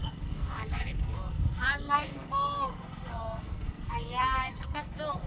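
Men's voices talking in short stretches over a continuous, uneven low rumble.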